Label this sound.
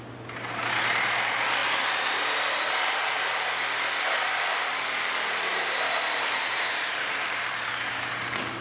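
reciprocating saw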